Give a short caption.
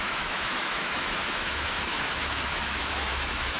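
Steady rushing of Sherman Falls, a curtain waterfall, and Ancaster Creek, heard as an even hiss of falling water. A low rumble comes and goes underneath.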